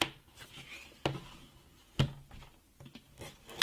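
A small blade slitting the tamper-seal stickers along the edge of a cardboard phone box, with handling rustle and four sharp taps as the box and blade knock about. The loudest tap comes a little over two seconds in.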